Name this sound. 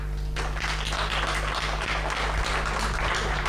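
audience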